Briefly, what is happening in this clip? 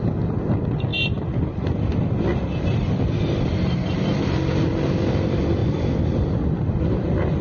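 Cafe racer motorcycle engine running while riding, its pitch rising and falling several times, over a steady rush of road and wind noise.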